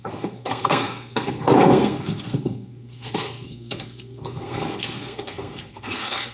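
Small sheet-metal brackets clinking and a wooden mesh-screen frame knocking against a workbench as they are picked up and handled, with one louder knock about one and a half seconds in.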